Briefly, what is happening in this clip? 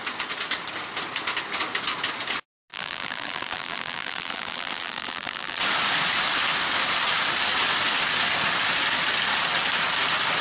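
Hailstorm.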